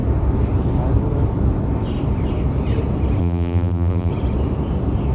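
Steady low rumble of industrial plant machinery with a faint steady hum, and a few faint bird chirps about halfway through.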